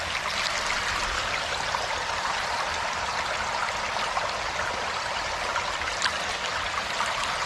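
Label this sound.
running water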